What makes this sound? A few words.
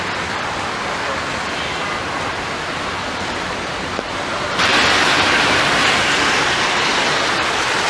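floodwater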